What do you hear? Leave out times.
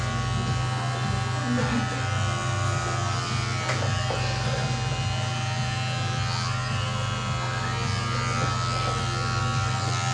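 Cordless electric hair clipper buzzing steadily as it shears long hair down to the scalp.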